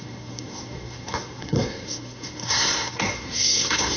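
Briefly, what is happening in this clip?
Cardboard baking soda box handled and tapped as powder is poured into a paper cup.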